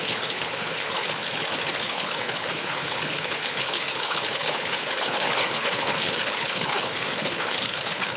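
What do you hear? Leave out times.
Two injected-nitromethane Top Alcohol Dragster engines running loud through staging.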